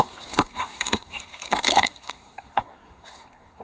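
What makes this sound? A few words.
frying bacon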